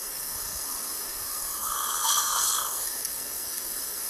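Dental suction hissing steadily in the mouth during a wisdom-tooth extraction, with a louder, rougher slurp for about a second near the middle.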